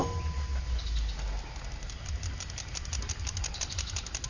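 A stainless-steel mesh flour sieve clinks against a glass mixing bowl, with a brief ring, then is tapped quickly by hand to sift the flour, giving a fast run of light ticks through the second half.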